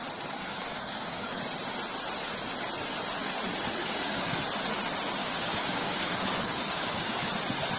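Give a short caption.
Small waterfall splashing down a rocky bank into a lake: a steady rush of falling water that grows gradually louder as it comes nearer.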